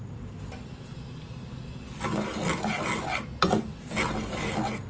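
Wooden spatula stirring and scraping dry roasted semolina mixed with sugar and coconut in a pan: a gritty rubbing that starts about halfway through, after a quiet stretch.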